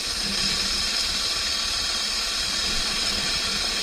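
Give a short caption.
Steady hiss of a motorcycle ride on a gravel track heard through a sealed action-camera housing, with a faint even engine hum from the BMW F 650 GS underneath.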